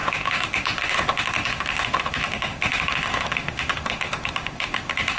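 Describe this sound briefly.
Steady fast typing on an LZ-IRON WK mechanical keyboard fitted with lubed Cherry MX Vintage Black linear switches, 55 g springs and a stainless steel plate.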